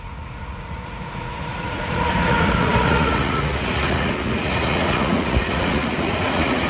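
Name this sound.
freight train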